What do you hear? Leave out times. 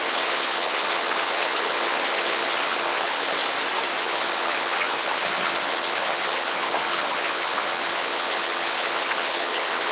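A rain ambience recording: steady rain falling, an even hiss with a few faint drop ticks scattered through it.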